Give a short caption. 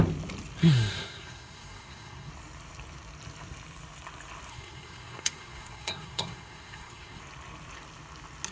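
Beaver meat frying in hot oil in a cast iron skillet, a steady sizzle.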